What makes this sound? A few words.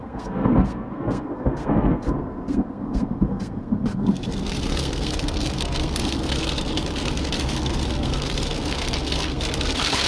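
thunderstorm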